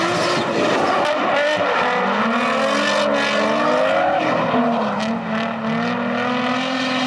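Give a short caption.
Two drift cars, a Nissan 350Z and a Nissan 240SX, in a tandem run.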